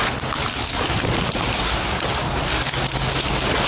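Rushes, leaves and twigs rustling and crackling as someone pushes through dense waterside undergrowth, the foliage brushing close against the microphone. A continuous dense crackle with many small snaps throughout.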